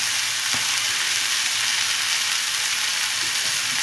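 Marinated chicken tikka drumsticks sizzling steadily as they shallow-fry in about a tablespoon of oil in a frying pan.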